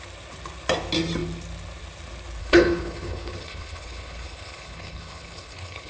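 Raw chicken pieces sizzling in hot tomato-onion masala in an aluminium pressure cooker, a steady frying hiss. Sharp knocks come about a second in, just after, and again near three seconds.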